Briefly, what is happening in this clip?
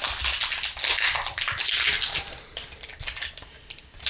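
Foil wrapper of a Panini Prizm basketball card pack being torn open and crinkled by hand.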